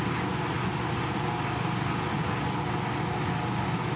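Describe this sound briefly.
New Holland FX450 self-propelled forage harvester working at full load, its engine and chopper giving a steady, unbroken drone as it cuts and blows wholecrop wheat, with a tractor running alongside.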